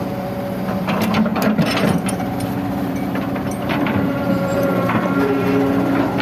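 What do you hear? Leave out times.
Kobelco hydraulic excavator's diesel engine running steadily under load while the bucket scrapes through rocky soil, stones clattering and knocking against the steel bucket. The clatter comes in bunches.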